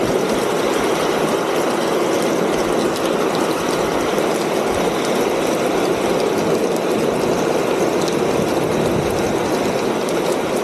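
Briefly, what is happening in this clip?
Steady rain falling on a ribbed tin roof, a dense even hiss of drops on the metal.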